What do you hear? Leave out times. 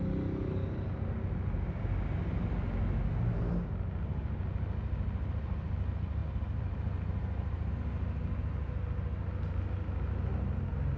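Yamaha NMAX scooter's single-cylinder Blue Core engine running steadily at idle, just after an oil change.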